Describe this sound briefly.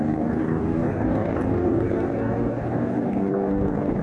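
Motorcycle engine heard from on board the moving bike, its pitch rising and falling several times as the throttle opens and closes, over a steady rush of wind.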